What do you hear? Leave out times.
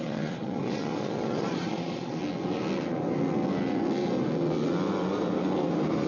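Engines of several stock-class underbone (bebek) motorcycles built for grasstrack racing, revving up and down continuously as they race on a dirt track. Several engine notes overlap, each rising and falling in pitch with throttle and gear changes.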